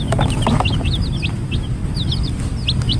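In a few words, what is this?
chick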